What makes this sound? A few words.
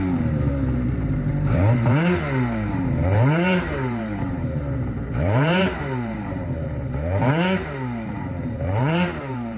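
snowmobile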